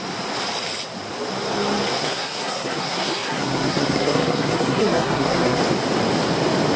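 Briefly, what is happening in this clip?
Sea swell washing and surging around a small open boat, a steady rush of water.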